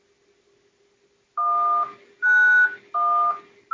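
Touch-tone (DTMF) keypad tones over a phone line, starting about one and a half seconds in: short evenly spaced two-note beeps, the digits 1, 9, 1 and the start of 0, keyed in for a zip code at an automated phone menu's prompt. A faint steady hum runs underneath.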